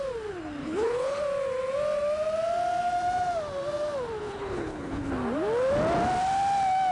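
FPV quadcopter's Botgrinder V4 1750kv brushless motors spinning Ethix Candy Kane props, a loud whine that rises and falls with the throttle. The pitch drops sharply about a second in and again about five and a half seconds in, then climbs back, with a brief rush of air about six seconds in.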